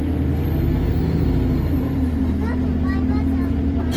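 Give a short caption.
Alexander Dennis Enviro 200 MMC single-deck bus heard from inside the passenger cabin while under way: a steady low engine and drivetrain drone whose tone rises and falls several times as the bus speeds up and slows.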